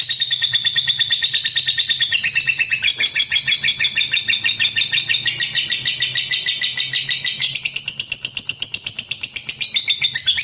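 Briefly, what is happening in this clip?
Lovebird giving its long 'ngekek' chatter.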